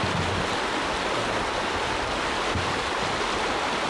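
Floodwater rushing steadily down a flood-swollen stream.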